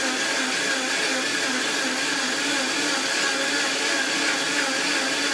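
Vitamix blender motor running steadily as it blends warm milk with a date and spices, a loud, even whir whose pitch starts to fall near the end as the motor winds down.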